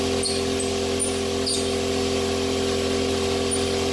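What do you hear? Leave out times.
Air compressor running with a steady hum.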